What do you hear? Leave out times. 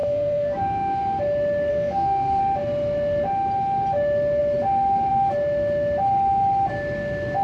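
Level-crossing warning alarm alternating steadily between two pitches while a passenger train's coaches rumble past on the rails.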